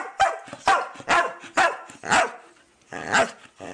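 Border collie barking, about seven short sharp barks at roughly two a second, then a low, drawn-out growl starting near the end.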